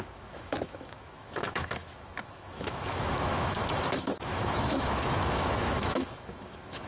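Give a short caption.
Knocks and clatter of a skateboard and a plastic water bottle on asphalt.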